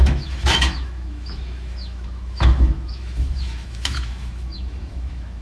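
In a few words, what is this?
hacksaw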